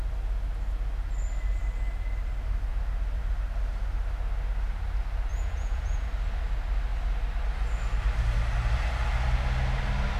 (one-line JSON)
{"title": "all the mornings of the ... - aug 22 2013 thursday 07:26", "date": "2013-08-22 07:26:00", "latitude": "46.56", "longitude": "15.65", "altitude": "285", "timezone": "Europe/Ljubljana"}